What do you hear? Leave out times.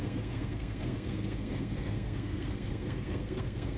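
Dodge Ram SRT-10's 8.3-litre V10 running loudly close by, revved several times.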